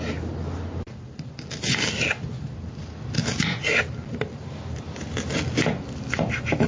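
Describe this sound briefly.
Small kitchen knife slicing through an onion against a hard plate, in a few short bursts of crisp cuts, over a steady low hum.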